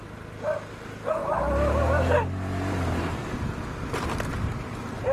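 Motorcycle engine running at low speed, its note swelling and then falling away about one and a half seconds in, while dogs bark close by, with one longer wavering bark or howl around one and a half seconds in and short barks near the start and end.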